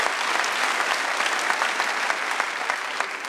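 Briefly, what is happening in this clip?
Audience applauding, loud and steady.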